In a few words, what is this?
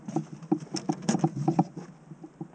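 rain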